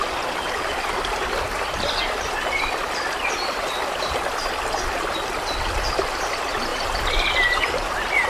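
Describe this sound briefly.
Running water of a stream, a steady rushing, with birds chirping and calling over it.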